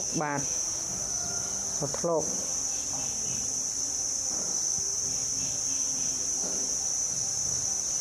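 Steady, high-pitched drone of insects, an unbroken chirring heard throughout, with a man's voice speaking briefly at the start and about two seconds in.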